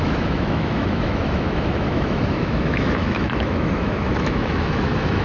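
Steady rushing of a fast-flowing river, mixed with wind on the microphone, at an even level throughout.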